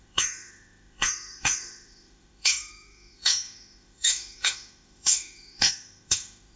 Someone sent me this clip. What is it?
metal-multi-hits
metal metali metallic percussion hit impact
impact, percussion, metallic, metal, metali, hit